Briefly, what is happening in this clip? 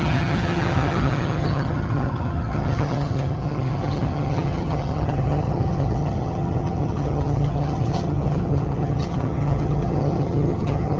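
Interior running noise of a VMZ-5298.01 Avangard trolleybus under way.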